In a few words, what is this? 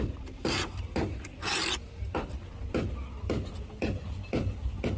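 wood scraping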